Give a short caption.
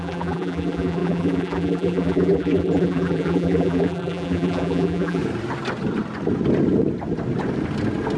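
Wind buffeting the microphone on a moving open aluminium boat, over the steady running of its outboard motor.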